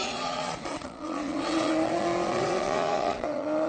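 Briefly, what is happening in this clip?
Two cars, a Cadillac sedan and a Chevrolet Camaro SS, revved and held on the line with a steady low engine rumble.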